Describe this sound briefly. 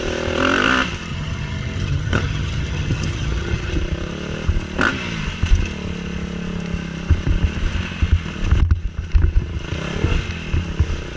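Off-road dirt bike engine under way.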